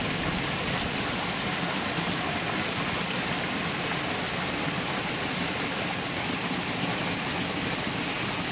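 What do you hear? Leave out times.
Water splashing and churning steadily as a tightly packed shoal of red tilapia thrashes at the pond surface in a feeding frenzy.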